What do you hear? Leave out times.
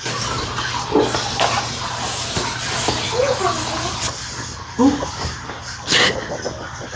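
Wet string mop swishing and scrubbing across a tiled floor.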